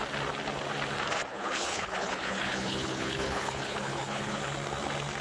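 Motorcycle engine running steadily at cruising speed, heard from the rider's seat, with road and wind noise over it.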